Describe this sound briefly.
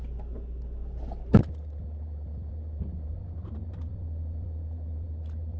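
Handling sounds of a paperback book: pages rustling and leafing, with scattered clicks over a steady low room hum.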